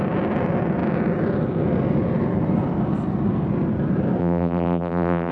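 Avro Vulcan bomber's four Rolls-Royce Olympus turbojets, a loud, steady jet noise as the delta-wing bomber climbs steeply overhead.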